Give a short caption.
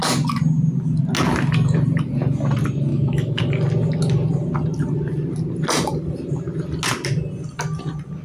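Mouth sucking rice-field snails (tutut) in chilli sauce out of their shells: about a dozen short, sharp slurps and smacks at irregular intervals, over a steady low hum.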